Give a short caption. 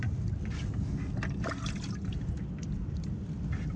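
Water splashing and sloshing in a bucket as hands handle live yellow perch, with scattered sharp splashes and clicks over a steady low rumble.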